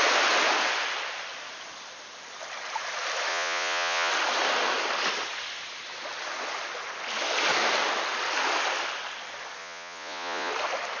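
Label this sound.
waves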